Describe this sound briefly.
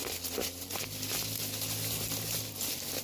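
Peanut plants being pulled up by hand: leaves and stems rustling, with soil crackling and pattering off the roots in scattered clicks. A steady low hum runs underneath.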